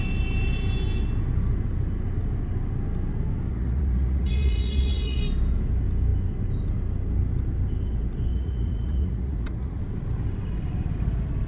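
Street traffic noise: a steady low rumble of vehicles, with two vehicle horn honks, one at the start and one about four and a half seconds in, each lasting about a second.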